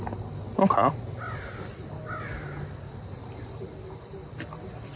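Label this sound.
insect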